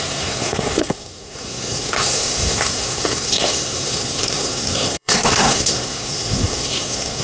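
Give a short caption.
Skewered chicken sizzling on a wire grill over charcoal: a steady hiss with scattered pops and crackles. The sound drops out briefly a few times.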